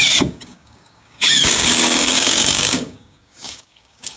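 Power drill driving screws into wood. It runs twice: a short burst at the start, then a longer steady run of about a second and a half.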